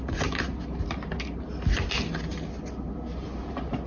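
Tarot cards being shuffled by hand, a run of sharp card snaps and slaps. It is loudest in a quick cluster about two seconds in, then dies down to faint handling.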